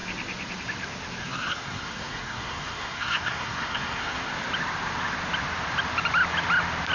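European bee-eaters calling: short call notes scattered in little groups of two or three, the loudest about six and a half seconds in, over a steady hiss that grows louder toward the end.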